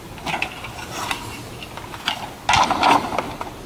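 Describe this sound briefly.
Hard plastic clicks and clatters from LEGO pieces being handled.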